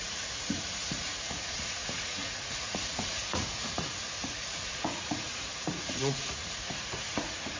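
Sofrito of peppers, onion and tomato sizzling in oil in a stainless steel sauté pan over high heat, the tomato breaking down to pulp. A wooden spoon stirs it, with frequent short, irregular knocks and scrapes against the pan.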